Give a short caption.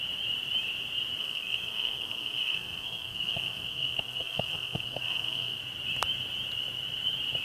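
Chorus of spring peepers: many overlapping high-pitched peeps merge into a steady, unbroken band of calling.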